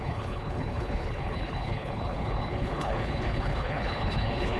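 Jet engines of a twin-engine Delta airliner running with a steady, even rumble that slowly grows louder.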